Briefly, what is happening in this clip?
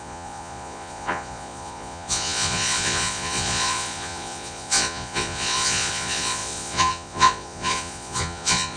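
Butter melting and sizzling in a hot stainless steel saucepan while it is stirred around the pan.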